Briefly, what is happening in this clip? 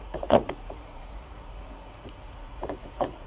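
Hard plastic fairing panel and wiring being handled by hand.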